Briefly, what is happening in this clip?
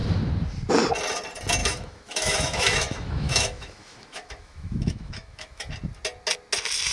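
Stick (shielded metal arc) welding with a SUZUKID IMAX80 inverter welder: a fast run of sharp crackling clicks as the electrode strikes the arc.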